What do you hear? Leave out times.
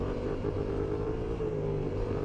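Yamaha R7's parallel-twin engine running at a steady cruise under way, with wind and road noise.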